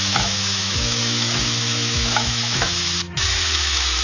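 Sliced peppers, onion and bean sprouts sizzling in a frying pan as they are stirred with a wooden spatula, with low sustained notes shifting in pitch underneath. The sizzle drops out briefly about three seconds in.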